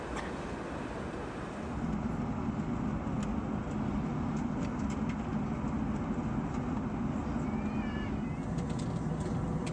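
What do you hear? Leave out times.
Steady cabin noise of an Airbus A380 in flight: rushing air and the drone of the engines.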